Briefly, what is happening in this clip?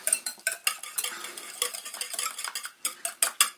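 Wire whisk beating a thick mayonnaise dressing in a ceramic bowl.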